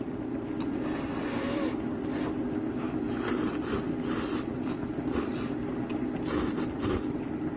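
Slurping of ramyeon noodles off metal chopsticks in several short bursts, over a steady low hum from the pot kept boiling while he eats.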